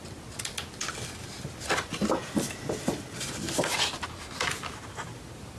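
Paper and craft supplies being handled on a work table: a scattering of light rustles and small taps, busiest in the middle.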